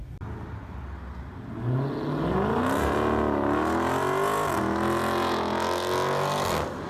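Dodge Charger accelerating hard. The engine note climbs steeply about one and a half seconds in, holds high, and dips briefly once at a gear change about four and a half seconds in. The sound falls away sharply near the end.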